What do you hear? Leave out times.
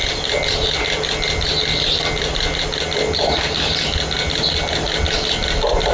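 Diesel railcar of the Akechi Railway idling at a station, a steady low hum.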